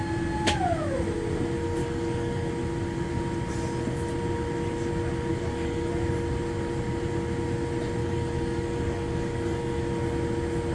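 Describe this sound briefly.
Boeing 787 cabin on the ground.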